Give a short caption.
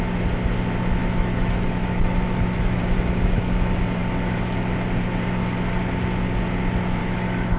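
Motorboat engine running steadily at speed while towing an inflatable tube, under a rush of wind and water noise.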